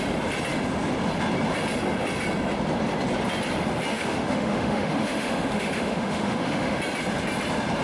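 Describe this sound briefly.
2M62U diesel locomotive approaching with a freight train, its engine rumble growing louder.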